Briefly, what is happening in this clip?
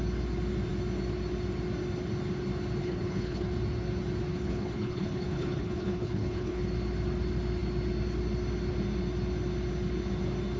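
Steady hum inside a Toyama Chiho Railway streetcar standing still, with a constant mid-pitched tone over a low rumble.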